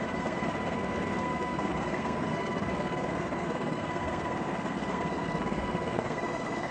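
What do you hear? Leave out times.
MH-60 Jayhawk helicopter in flight, heard from inside the cabin with the side door open: a steady rush of turbine and rotor noise with a constant high whine over it.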